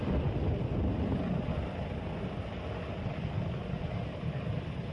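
A helicopter hovering overhead over rushing floodwater, with wind buffeting the microphone in a dense, steady rumble.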